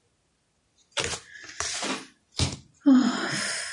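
Tarot cards being handled: short rustles of cards and hands, a sharp click about two and a half seconds in, and a longer rustle near the end, after a second of dead silence.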